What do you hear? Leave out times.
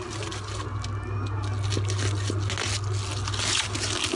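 Plastic mailer bag and bubble wrap handled and pulled open by hand, irregular crinkling and tearing rustles.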